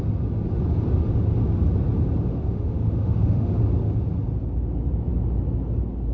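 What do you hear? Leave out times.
Road noise inside a moving vehicle's cabin at highway speed: a steady low rumble of tyres on the pavement, without a break.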